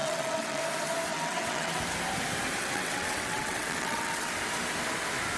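DB class 423 S-Bahn electric multiple unit accelerating away, its traction motors giving a whine of several tones that slowly rise in pitch, over the steady hiss of heavy rain.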